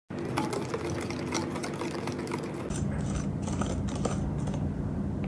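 Silicone whisk stirring a runny egg and oil mixture in a glass bowl: faint, quick clicks and scraping of the whisk against the glass, thinning out near the end, over a low steady hum from about halfway.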